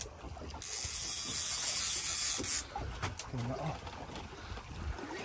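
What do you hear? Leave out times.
A short hiss.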